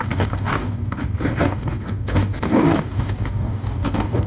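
Cardboard shipping boxes being shifted and the packing tape on one being slit open with a cutter: a run of short scraping, rubbing and crackling sounds, loudest about two and a half seconds in.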